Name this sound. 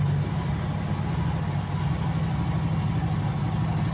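motorcycle engine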